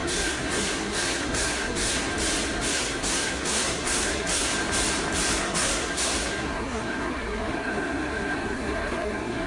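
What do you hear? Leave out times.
Model trains running on a layout: a steady motor hum and the rumble of wheels on the track.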